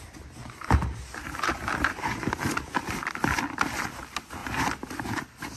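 Dry horse feed, pellets and chopped chaff, rustling and crackling as a hand stirs it in a flexible plastic feed tub, with a sharp thump about half a second in.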